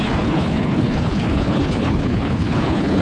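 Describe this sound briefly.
Steady wind roar buffeting the microphone, with the Suzuki DR650 RSE's single-cylinder engine running underneath at an even cruising speed.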